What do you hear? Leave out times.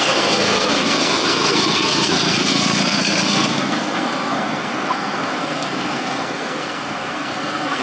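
A motor vehicle engine running.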